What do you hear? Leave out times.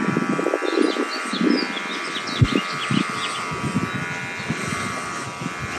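Nova electric hair clippers running with a steady hum as they cut hair.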